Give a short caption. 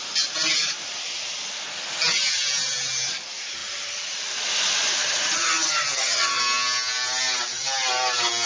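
Harbor Freight 4.5-inch angle grinder with a thin aluminum-oxide cut-off wheel cutting through the rusted sheet-steel floor pan of a 1970 VW Beetle. The motor's whine sags and recovers as the wheel bites into the metal and eases off, with repeated stretches of loud grinding hiss.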